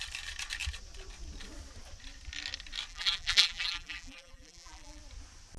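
A hexagonal omikuji fortune box being shaken, its numbered sticks rattling inside in two bouts: one in the first second and a longer, louder one from about two and a half to four seconds in. The shaking draws a numbered fortune stick out of the box.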